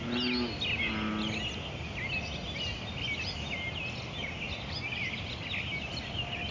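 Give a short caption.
Chorus of frogs: a continuous dense mass of short high chirping calls.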